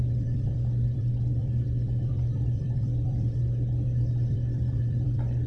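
A steady low electrical hum with faint background noise and no speech.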